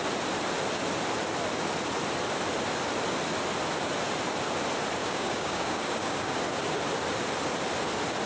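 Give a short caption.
Steady rush of water over shallow river rapids, a loud even noise that does not change.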